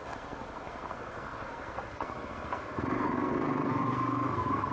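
Motorcycle engine idling low, with a couple of light clicks, then picking up and running louder as the bike pulls away about three seconds in.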